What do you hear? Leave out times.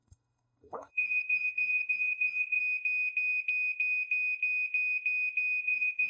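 Smoke detector alarm sounding.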